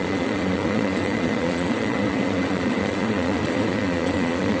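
Steady background hum and hiss with a constant faint whine, from a running appliance such as a fan. Faint, brief squeaks of a marker writing on a whiteboard.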